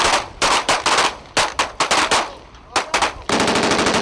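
Small-arms fire on a shooting range: a string of separate single and double shots, then about three and a half seconds in a long, rapid burst of automatic fire.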